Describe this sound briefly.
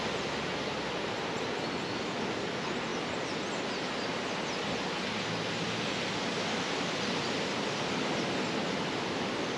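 Steady rushing noise of water, surf and rain.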